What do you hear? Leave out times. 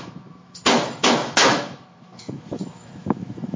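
Handgun fired at an indoor range.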